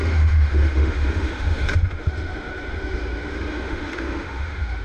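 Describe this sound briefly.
Go-kart engine running hard.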